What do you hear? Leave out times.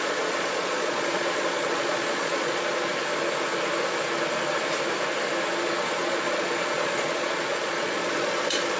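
Samsung Ecobubble WF1804WPU front-loading washing machine running mid-cycle, a steady whirring hiss with a low hum.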